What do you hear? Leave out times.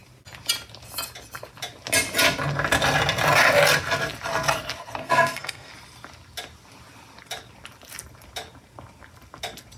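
Metal spatula and tongs clinking and scraping against a cast-iron skillet as breaded chicken breasts are shifted in a pan sauce and lifted out.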